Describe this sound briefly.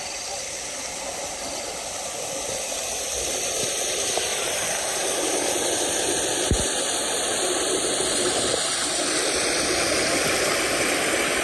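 Small ornamental rock waterfall splashing into a swimming pool.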